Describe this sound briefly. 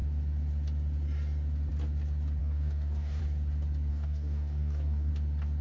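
Truck APU engine running with a steady low hum, joined by a few light clicks and knocks as parts of the open evaporator blower unit are handled.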